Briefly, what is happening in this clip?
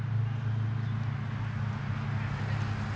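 A motor vehicle engine running close by.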